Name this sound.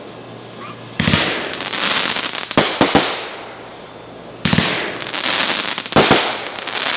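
fireworks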